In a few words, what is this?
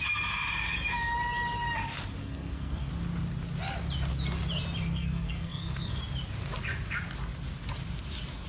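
rooster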